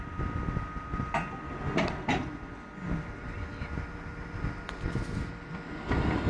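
Large crawler mining shovel's machinery running, its tracks and steelwork clanking and grinding over a low rumble, with several sharp metal knocks and a thin steady whine.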